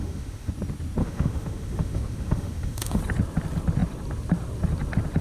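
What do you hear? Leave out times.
Footsteps pushing through dry brush and grass, stems crackling and snapping underfoot with irregular thumps, over a heavy rumble of wind and handling on the camera's microphone.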